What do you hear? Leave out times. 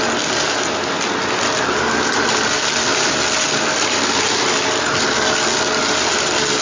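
Vacuum cleaner running with its brushroll on a rug.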